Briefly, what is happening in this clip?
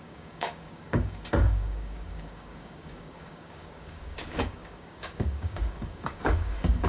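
Clicks, knocks and dull thumps of a laptop and other things being handled on a wooden desk, in scattered groups.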